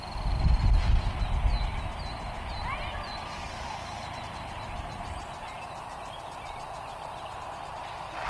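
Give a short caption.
Outdoor farm ambience.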